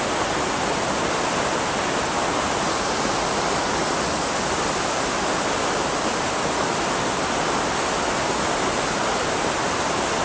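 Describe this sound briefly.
Creek in major flood, muddy water rushing over a submerged ledge and churning into rapids; a steady, unbroken rush of water.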